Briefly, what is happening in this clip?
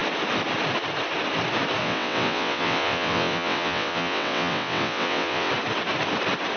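Heavy rain falling steadily on grass and leaves, an even hiss.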